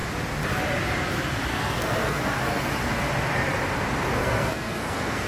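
Steady low rumbling background noise with no distinct events, easing slightly about four and a half seconds in.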